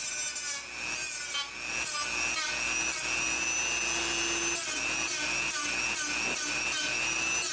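Handheld rotary tool running at a steady high whine with an abrasive cut-off wheel, grinding through a rivet head on a sheet-metal case in repeated short bites.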